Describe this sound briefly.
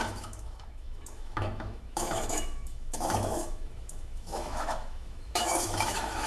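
A metal ladle scrapes and clatters against a metal kadai as cooked rice is stirred and tossed through coconut seasoning.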